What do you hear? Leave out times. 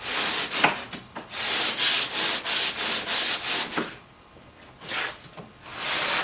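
Sandpaper on a hand-held wooden sanding block rubbed along a wooden board.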